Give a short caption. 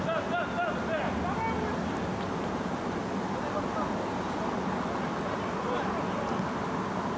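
Players and spectators shouting and calling out during a mini-football match, scattered short shouts over a steady background noise.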